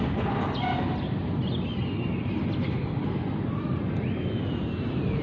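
Domestic tabby cat meowing: one long call about four seconds in that rises, then slowly falls, with a few short chirps and a steady background hum around it.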